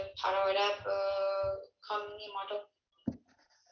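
A person's voice over a video call, drawing out long held vowels rather than clear words, stopping a little before three seconds in, followed by a single click.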